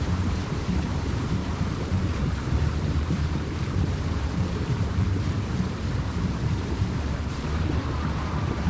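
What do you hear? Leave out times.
Bow wave rushing and splashing along the hull of a moving trawler, with wind buffeting the microphone. The noise is steady.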